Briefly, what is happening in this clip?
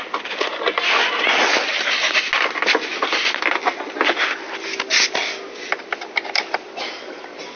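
Hands working a Yamaha Mio scooter's aluminium brake lever and the plastic handlebar cover around it: a run of irregular clicks, knocks and rattles.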